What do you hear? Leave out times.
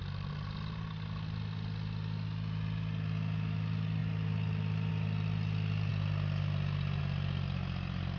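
Diesel tractor engine running under load as it pulls a trailer up a dirt track.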